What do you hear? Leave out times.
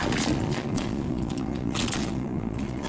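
Plastic poly mailer bag crinkling and rustling as its adhesive flap is folded over and pressed down to seal it, with irregular small crackles throughout.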